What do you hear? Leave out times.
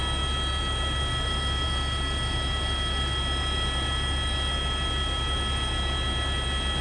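Turbine helicopter heard from inside the cabin in steady flight: a loud, deep, constant rumble from the rotor and engine with several steady high-pitched whine tones above it.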